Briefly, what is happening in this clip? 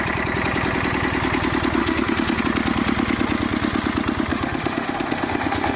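Andoria S320 single-cylinder stationary diesel engine running steadily, with an even chugging beat.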